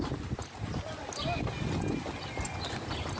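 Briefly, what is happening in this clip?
BMX bike rolling and clattering on concrete.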